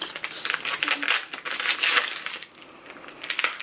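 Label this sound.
wrapping paper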